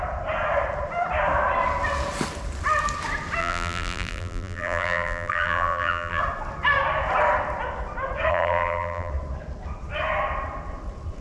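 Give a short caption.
A pack of beagles baying on a rabbit's track, many voices overlapping in a continuous chorus, the sign that the hounds are running the rabbit on its scent.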